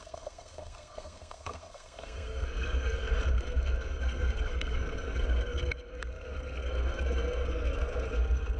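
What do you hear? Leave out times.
Mountain bike rolling fast down an asphalt road.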